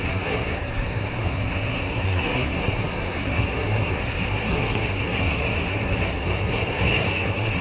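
Steady wind noise buffeting an action camera's microphone while kitesurfing at speed, mixed with the hiss of the board running over the water.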